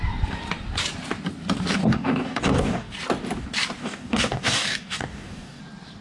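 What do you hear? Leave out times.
Handling noise from a handheld camera being carried along, with irregular knocks, scuffs and rustles.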